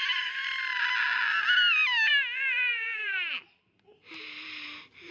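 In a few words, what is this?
child voice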